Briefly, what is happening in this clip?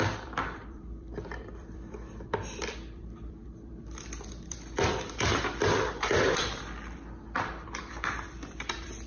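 Plastic toy nuts, bolts and shapes clicking and knocking against a toy tool box's pegboard as a small child handles them: scattered taps.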